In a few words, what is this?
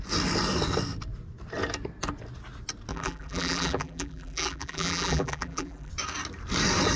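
file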